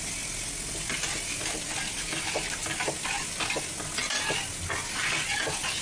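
Metal spatula stirring and scraping a thin semolina-and-water mixture in a frying pan on the gas, starting about a second in, with irregular scrapes and clicks of the spatula against the pan.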